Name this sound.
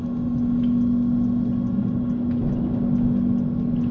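machine hum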